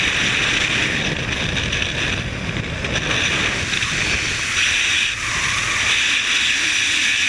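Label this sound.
wind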